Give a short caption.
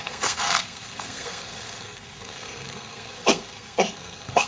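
Sleeping newborn baby making small sounds.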